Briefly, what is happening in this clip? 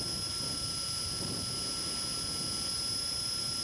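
Align T-REX 600E electric RC helicopter heard from a camcorder mounted on the airframe in flight: a steady high whine from the motor and gear drive over the rushing of the rotor.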